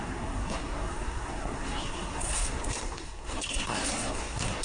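Tennis ball being struck by rackets during a rally on a hard court: several sharp pops, the clearest about three seconds in and near the end, over a steady low rumble.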